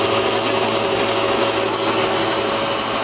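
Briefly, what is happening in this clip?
Electric-motor-driven flat-die pellet mill running steadily under load while it extrudes pellets.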